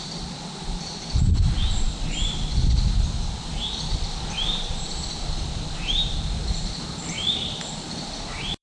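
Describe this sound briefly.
Woodland ambience.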